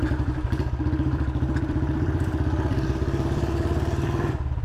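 Royal Enfield Bullet 350's single-cylinder engine running under way at low speed, with a rapid, even beat of firing pulses. About four and a half seconds in, the beat drops away to a smoother, softer running.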